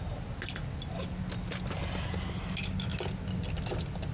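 Scattered small plastic clicks and taps from a Transformers robot action figure being handled on a desk, over a steady low hum.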